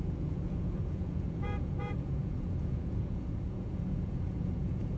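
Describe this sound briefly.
Steady low road and engine rumble inside a moving vehicle's cabin, with a vehicle horn honking in a string of toots.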